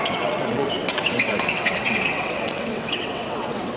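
Badminton hall sounds: court shoes squeaking in many short high chirps on the court mats, with sharp clicks of rackets hitting shuttlecocks, under voices.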